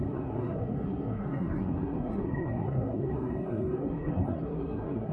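Boeing 757-200's two Rolls-Royce RB211-535E4 turbofans at takeoff thrust, heard as a steady jet engine rumble with a thin high whine running through it.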